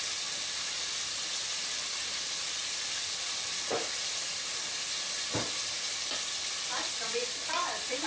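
Chicken nuggets deep-frying in a pot of oil, with a steady sizzle. A few light knocks come in the second half.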